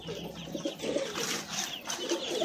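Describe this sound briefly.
Fantail pigeons cooing.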